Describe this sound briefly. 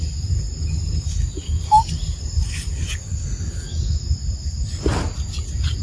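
Tropical forest ambience: a steady high insect drone under a low rumble.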